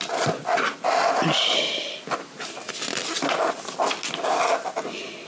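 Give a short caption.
Pages of a glossy booklet being turned and handled, irregular paper rustles and rubbing with soft clicks.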